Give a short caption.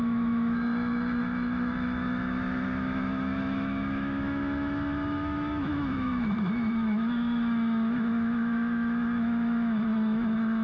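Radical SR3 race car's motorcycle-derived four-cylinder engine running hard at high revs, heard from the open cockpit on track.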